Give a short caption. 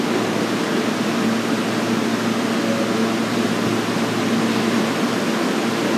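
R160A subway car standing in the station, its air-conditioning and onboard equipment running as a steady hiss with a low hum.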